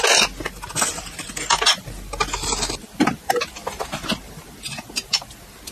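Handling noises from taking apart an Ender-3 V2 3D printer's bed assembly: scattered light clicks, knocks and rattles of metal parts being lifted off and set down, the loudest knocks about a second and one and a half seconds in.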